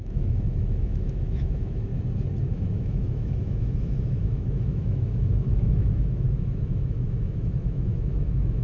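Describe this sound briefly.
Car driving, heard from inside the cabin.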